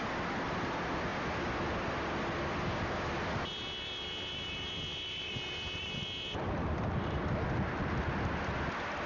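Loud, rushing noise of moving road vehicles and wind, with a vehicle horn held in one steady multi-tone blast for about three seconds from about three and a half seconds in.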